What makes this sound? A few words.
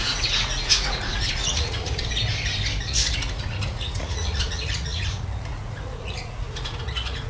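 budgerigar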